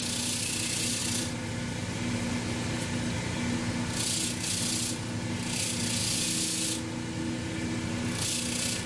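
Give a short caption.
Bench grinder motor humming steadily while its spinning wire wheel scrapes a vacuum cleaner's brush strip and brush roll clean.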